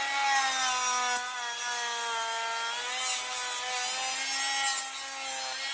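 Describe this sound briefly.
A handheld electric power tool cutting wood.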